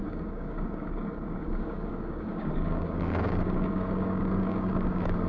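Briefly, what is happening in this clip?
Scooter engine running at cruising speed with road and wind noise, heard from a camera mounted on the bike, its pitch shifting now and then with the throttle. A few sharp knocks stand out above the steady noise.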